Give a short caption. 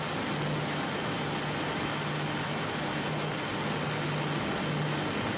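Twin Scania 12-litre six-cylinder diesel engines of a fast motorboat running steadily, a low drone mixed with a broad rushing noise and a thin steady high whine above it.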